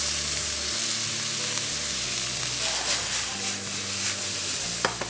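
Potato gnocchi, oyster mushrooms, asparagus and cherry tomatoes sizzling steadily in hot olive oil in a wok, with faint clatter as the wok is shaken partway through.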